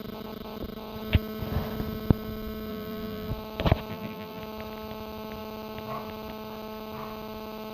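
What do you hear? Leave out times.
Steady electrical hum made of several stacked tones.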